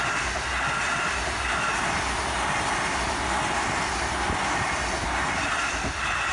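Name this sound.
train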